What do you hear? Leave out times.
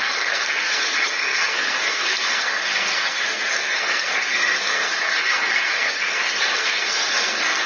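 Large audience applauding, a dense, steady clapping of many hands.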